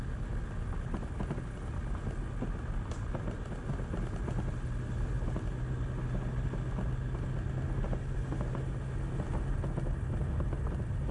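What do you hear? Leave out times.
Kymco's engine running steadily while riding, its low note held throughout, with wind and road noise.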